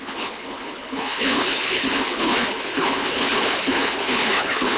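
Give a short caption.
Peppercorn A1 Pacific steam locomotive 60163 Tornado letting off steam: a loud, steady roar of escaping steam from a locomotive standing with a full head of steam.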